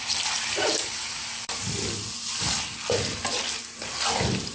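A spatula scraping and stirring diced boiled potatoes in a metal karahi in irregular strokes, over a light sizzle of frying, with a little water just added to the pan.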